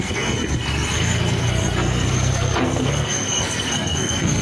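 John Deere tractor's diesel engine running hard as its front loader lifts and dumps a bucket of quarry dust into a tipper truck, the engine growing louder about a second in. A thin, steady high whine runs over the engine.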